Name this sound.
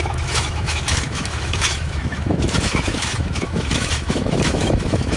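tractor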